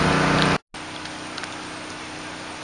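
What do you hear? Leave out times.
Steady rain falling, with scattered light ticks of drops.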